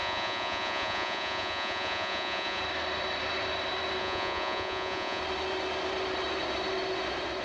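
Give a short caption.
Boeing 747 freighter's four jet engines running at taxi power as it taxis past: a steady roar with a high, constant whine.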